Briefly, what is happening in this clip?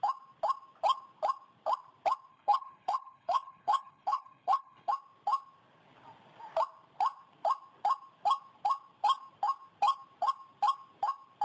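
White-breasted waterhen calling.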